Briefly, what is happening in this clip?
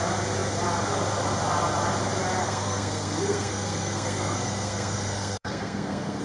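Steady low hum of room ventilation with indistinct voices in the background.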